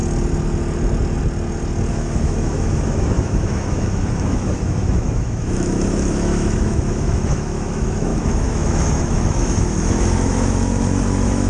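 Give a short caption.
ATV engine running under way at a steady pace, with tyre noise on a gravel trail.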